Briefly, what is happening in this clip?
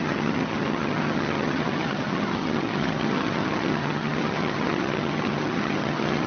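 Loud, steady rush of muddy floodwater, with wind noise on the microphone.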